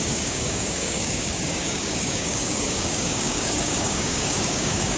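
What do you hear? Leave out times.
Steady rush of the Petanu River's water flowing through a narrow rock gorge, with an even high hiss over it.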